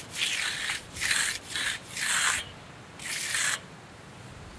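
Steel hand trowel scraping over a concrete slab whose surface has started to dry, in five separate strokes and then stopping.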